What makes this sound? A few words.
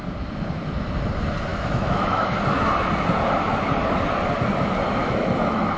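tram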